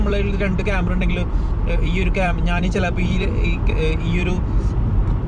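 A man talking inside a moving car, over the steady low rumble of road and engine noise in the cabin.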